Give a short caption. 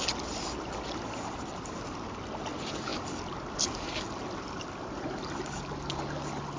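Swollen river water rushing steadily past close by, with a few short louder rustling and splashing noises as a fish is hauled in on a hand line.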